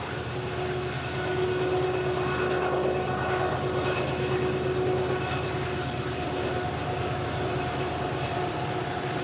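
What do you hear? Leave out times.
Diesel locomotives led by an EMD SD70MAC pulling a loaded 125-car coal train upgrade under heavy load.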